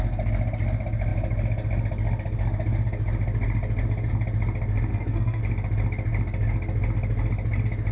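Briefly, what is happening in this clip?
Plymouth Duster 340's 340 cubic-inch V8 idling steadily, heard from behind at its twin exhaust tips.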